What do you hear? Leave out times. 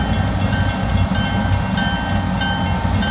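Railroad crossing bells ringing in a steady rhythm over the low rumble of a CN diesel freight locomotive that approaches and rolls through the crossing.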